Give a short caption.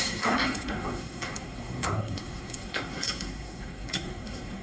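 Metal clinks and ticks of a high-pressure air hose's threaded fittings and a wrench being worked on a breathing-air compressor's fill outlet.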